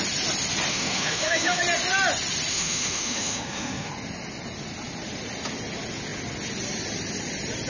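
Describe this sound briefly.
Car-wash ambience.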